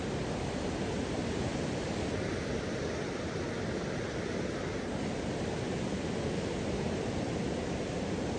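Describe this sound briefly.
Steady wash of small waves breaking along a sandy beach.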